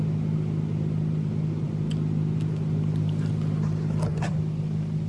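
Steady low machine hum made of several even tones, with a few faint light clicks and taps in the middle.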